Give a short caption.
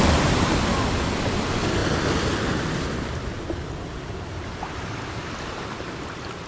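Seabirds calling faintly from the cliffs.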